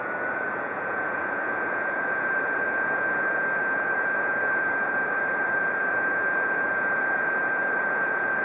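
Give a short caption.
Computer cooling fan whirring: a steady airy hiss with a thin whine.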